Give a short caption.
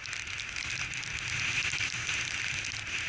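Windsurfer sailing through a choppy sea, picked up by a rig-mounted camera: a steady rush of wind and water with a low rumble, peppered with many small crackling ticks of spray and chop hitting the gear.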